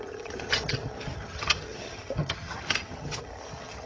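Small boat's engine running steadily at idle, with scattered short sharp clicks over it.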